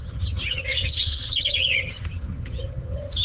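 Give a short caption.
A dove cooing in a steady series of short, low, rounded notes.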